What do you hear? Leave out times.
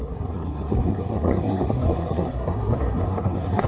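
Wind buffeting the microphone while on the move outdoors.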